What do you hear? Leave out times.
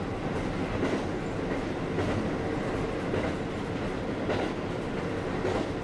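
KiHa 40 series diesel railcar under way, heard from inside the car.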